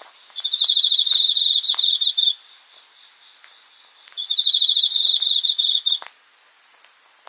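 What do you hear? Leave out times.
A male cricket singing.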